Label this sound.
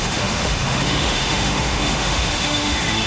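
background noise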